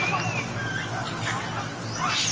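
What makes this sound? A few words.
outdoor ambience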